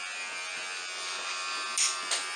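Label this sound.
hair clippers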